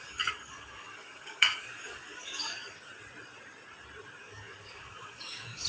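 A dog crunching crumbs of namkeen, a dry fried snack, picked up off a tiled floor: a few separate short crunches and clicks, the sharpest about one and a half seconds in.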